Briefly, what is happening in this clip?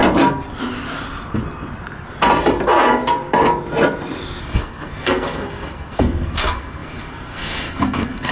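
Irregular clunks, taps and scrapes of hands working over a grain dryer's electric motor and metal housing.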